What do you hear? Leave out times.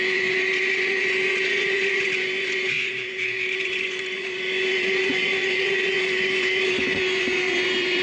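ArmorAll 12-volt handheld car vacuum with its crevice tool switched on, its motor spinning up at once to a steady high whine with a rushing hiss of suction, powered from the cigarette lighter with the car's engine off.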